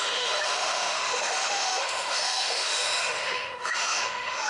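Small electric motors and gearboxes of 1/12-scale RC rock crawlers whining, the pitch rising and falling with the throttle, with one sharp click about four seconds in.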